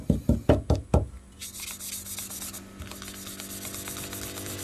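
Quick back-and-forth strokes of a small block rubbing green polishing compound along a Damascus chef's knife blade, about five strokes a second, stopping a little over a second in. A faint steady hum follows.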